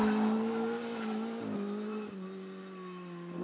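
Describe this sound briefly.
Rally car engines revving hard and falling away between gear changes and corners as the cars pass, over several short clips that cut abruptly from one to the next.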